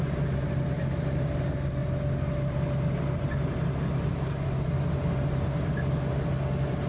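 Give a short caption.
AVR Puma 4.0 self-propelled potato harvester running steadily while lifting potatoes: its diesel engine drones at a constant pitch under the clatter of the lifting and sieving webs.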